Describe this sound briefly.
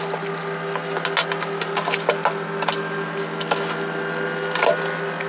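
Irregular taps and clicks of small craft tools and card pieces being handled and set down on a cutting mat, over a steady low hum.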